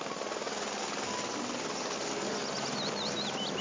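Light turbine helicopter hovering, its main rotor chopping fast and steadily over a steady turbine whine.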